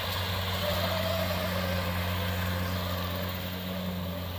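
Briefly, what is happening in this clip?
Kubota DC70 Plus rice combine harvester at work, its diesel engine running steadily under load as it cuts and threshes standing rice; a constant low hum runs under a broad mechanical noise.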